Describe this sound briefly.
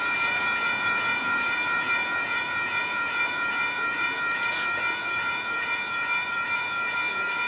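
Railroad grade-crossing warning bell ringing continuously while the crossing signals flash, its ringing tones held steady with a slight regular pulse.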